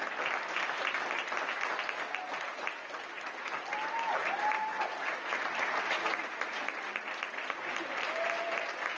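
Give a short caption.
Theatre audience applauding.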